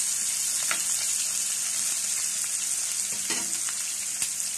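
Sliced onions sizzling in hot oil in a nonstick frying pan, a steady high hiss, as they fry toward brown. A spatula stirring them makes a few faint clicks.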